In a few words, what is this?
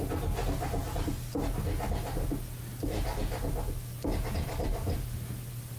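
scratch-off ticket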